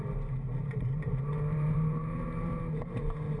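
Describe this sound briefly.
Race car's engine heard from inside the stripped cabin, revving up and down through a sprint course: the pitch climbs under acceleration, holds, and drops sharply several times as the driver lifts or changes gear.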